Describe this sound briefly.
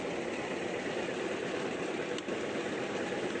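Steady street traffic noise with engines running.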